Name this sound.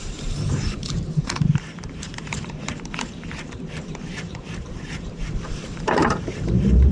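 fishing reel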